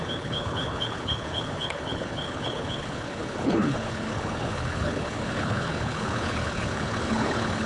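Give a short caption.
Toyota Troopcarrier's engine working as the 4WD crawls over rock, growing louder as it comes closer.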